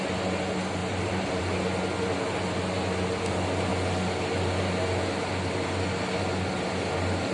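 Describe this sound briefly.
Steady drone of running heavy machinery, a constant deep hum with a noisy wash over it that does not change.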